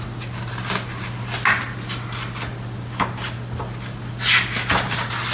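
Paper pages of a children's picture book being handled and turned: a few faint taps, then a brief papery rustle near the end and a sharp click as the page settles, over a quiet room with a faint steady hum.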